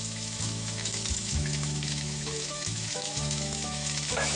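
Sliced white onion and browned garlic frying in olive oil in a pan, a steady crackling sizzle. One sharp knock near the end.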